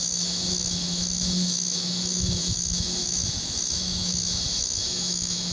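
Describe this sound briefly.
Evening chorus of crickets: a steady, evenly pulsing high trill.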